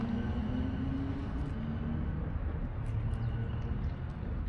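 Low rumble of a passing motor vehicle, its engine tone rising slightly before fading, with faint crunching clicks from a cat chewing dry kibble close by.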